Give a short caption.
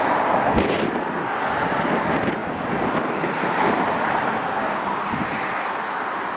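Jet airliner engine noise mixed with wind buffeting the microphone, a loud rushing that swells and eases.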